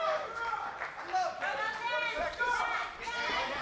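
Raised voices shouting from around the cage, pitched higher than ordinary talk, with crowd chatter behind them.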